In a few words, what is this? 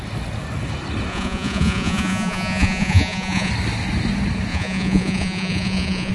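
engine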